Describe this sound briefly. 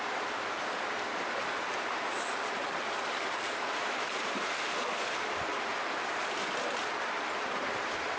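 Steady rush of a shallow salmon stream.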